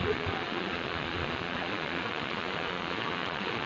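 Steady rush of water flowing along a shallow drainage ditch.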